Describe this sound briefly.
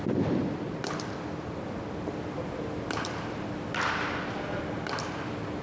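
Sharp knocks from baseball practice echoing around a large indoor training hall: about six irregular hits, each with a short ringing tail, over a faint steady hum.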